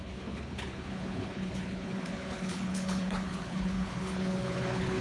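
Steady air-conditioning and ventilation hum with a low held tone, heard while passing from the aircraft door into the jet bridge. A couple of light knocks sound, and the hum's tone changes near the end.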